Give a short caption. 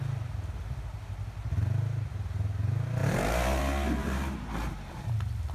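Side-by-side UTV engine running low and revving up in several bursts while crawling up a rock ledge.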